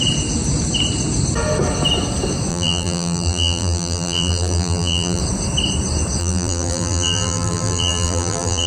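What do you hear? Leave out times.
Insects chirping.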